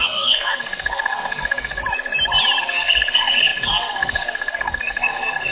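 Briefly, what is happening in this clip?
Bush ambience of wild birds chirping with quick down-sweeping calls over a long, steady high trill.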